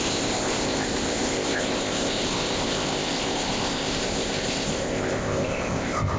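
Indoor tiered marble ablution fountain (şadırvan), water spilling from its bowls into the basin as a steady splashing hiss.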